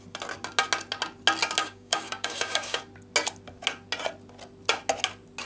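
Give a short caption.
Dishes and cutlery clinking and knocking in a kitchen.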